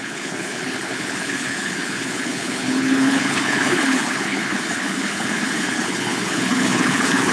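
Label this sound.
car engine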